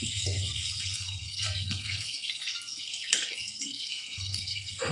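Chicken pieces deep-frying in hot oil in a large aluminium wok, sizzling steadily, with one sharp click of metal tongs against the pan a little over three seconds in.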